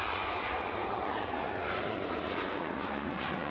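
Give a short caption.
Boeing 737 Business Jet's twin CFM56-7 turbofan engines at takeoff thrust as the jet lifts off and climbs out.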